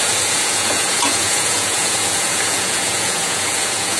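Onion and tomato puree masala sizzling steadily in oil in a kadhai. One sharp tap about a second in.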